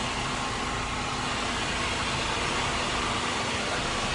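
Steady engine and ventilation noise inside a bus cabin, with a constant low hum.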